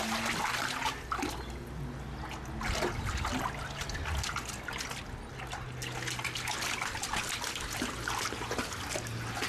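A husky wading through shallow water, its paws splashing irregularly, in clusters near the start and again through the second half.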